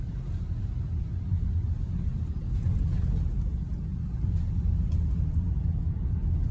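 Steady low rumble of a Ford Transit cargo van on the move, engine and road noise heard from inside the cab.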